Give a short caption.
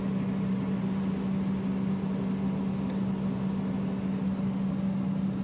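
Steady drone of a running engine, a constant low hum that neither rises nor falls, with a few faint clicks of tool handling.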